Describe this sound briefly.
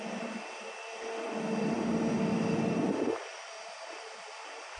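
Digger derrick working its boom hydraulics with the truck's 6.7L Cummins diesel running.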